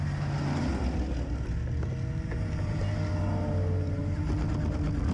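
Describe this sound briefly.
Snowmobile engines.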